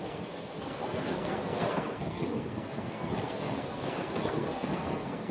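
Storm wind buffeting the microphone over breaking sea waves: a steady, rough rushing noise.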